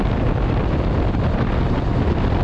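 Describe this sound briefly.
Steady wind rush on the microphone from riding a Honda CB650R motorcycle at road speed, with the bike's engine running underneath.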